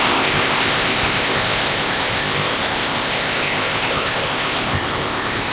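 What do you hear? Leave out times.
Steady, even rushing noise of water with no distinct strokes or tones.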